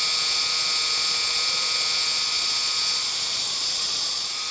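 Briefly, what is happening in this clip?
Harbor Freight mini mill running, its spindle giving a steady high whine as an end mill cuts flats on a brass rod held in a dividing head.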